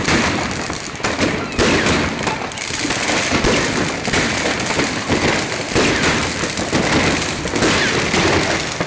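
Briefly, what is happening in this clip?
Fireworks going off in a dense, continuous crackle of many bangs and pops.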